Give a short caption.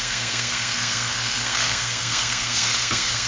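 Vegetables sizzling as they are stir-fried in a metal pan, with the utensil clicking and scraping against the pan now and then as they are stirred.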